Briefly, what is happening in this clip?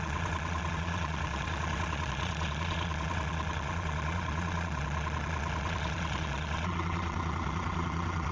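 Tractor diesel engines running across several cut-together shots.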